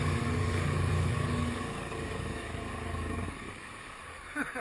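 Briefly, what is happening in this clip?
Kawasaki SXR 800 stand-up jet ski's two-stroke engine with a dry pipe running at speed.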